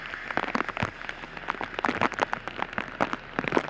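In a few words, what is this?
rain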